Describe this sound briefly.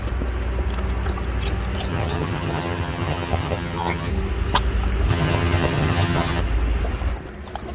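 Sloth bears eating biscuits off a tiled floor: scattered crunching and sharp clicks of teeth on biscuit and claws on tile.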